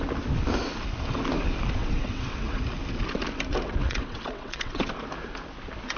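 Mountain bike riding down a dirt trail: wind rumbling on the microphone over steady tyre noise, with a run of sharp, irregular clicks and rattles from the bike over rough ground in the second half.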